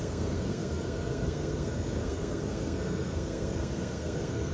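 Steady whirring hiss of the electric blower fans that keep inflatable Christmas decorations up, with a faint steady hum.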